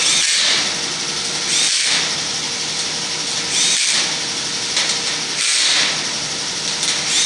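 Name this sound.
cordless drill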